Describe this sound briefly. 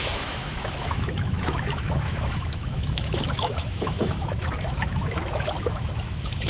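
Canoe paddle strokes dipping and splashing in choppy water beside a cedar strip canoe, with wind rumbling on the microphone.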